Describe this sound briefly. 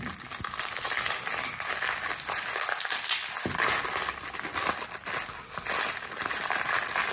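Plastic wrapper of an okoshi peanut snack crinkling as it is handled and opened, with its inner wrapper.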